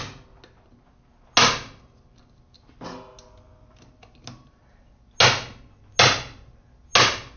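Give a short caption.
Hammer striking a manual impact driver to break loose the JIS screws on a Honda CB550's cylinder head cover.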